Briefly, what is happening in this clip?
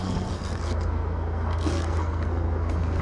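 River current rushing steadily.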